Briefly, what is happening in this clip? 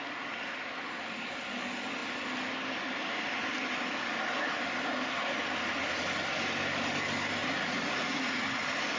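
A train approaching: a steady rushing rumble that grows gradually louder.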